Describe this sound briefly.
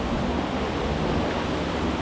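Waterfall pouring into a rock pool: a steady rush of falling water.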